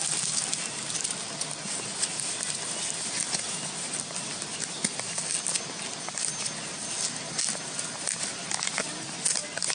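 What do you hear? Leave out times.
Baby monkey suckling from a plastic milk bottle: soft irregular clicks and crackles of sucking and the teat.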